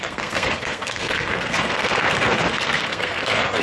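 Close rustling and crinkling as clothes and shopping bags are handled, a busy crackle of small scrapes with a louder one just before it stops.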